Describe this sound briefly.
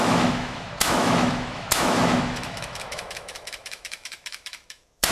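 Semi-automatic AR-15-style rifle firing single shots, seven in all at an uneven pace.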